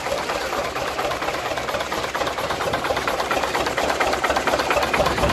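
1930 Slavia single-cylinder stationary diesel engine running steadily and driving an old Osna water pump through a flat belt: a fast, even clatter of ticks, with a deeper low thumping growing stronger near the end.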